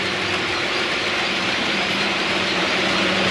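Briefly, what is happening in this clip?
Model diesel locomotive's DCC sound unit running with a steady engine drone.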